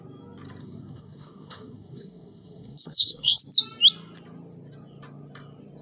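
Cinereous tit (gelatik batu) calling: a quick burst of six or seven sharp, high, down-slurred notes about two and a half seconds in, over a faint low hum.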